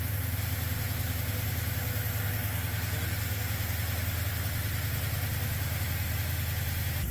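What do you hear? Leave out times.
Small-block Chevrolet V8 with a four-barrel carburettor and open headers, idling steadily on an engine dyno.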